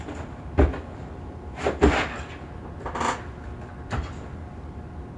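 A few faint, short snips and rustles in a quiet room: scissors trimming loose sewing threads and the fabric being handled.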